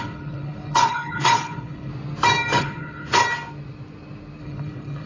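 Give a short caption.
Motor-driven three-roller bending machine running with a steady hum as it curls a flat steel strip into a wheel-rim ring.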